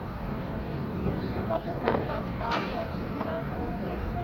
Soundscapes > Urban
070 PEDROINESBRIDGE FARAWAY-TRAFFIC PEOPLE CONSTRUCTION-NOISES
Sounds recorded between Jardim Botânico and Convento de São Francisco (Coimbra, Portugal, 2018). Recorded with Zoom H4n mk1, using either built-in mics, Røde shotgun (I forgot which model...) and different hydrophones built by Henrique Fernandes from Sonoscopia.